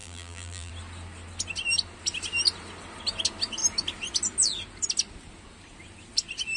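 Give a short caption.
European goldfinch singing.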